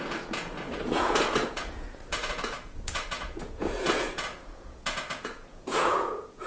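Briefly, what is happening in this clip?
A man breathing hard.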